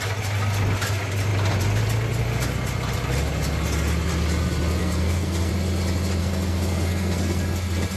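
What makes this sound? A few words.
tractor engine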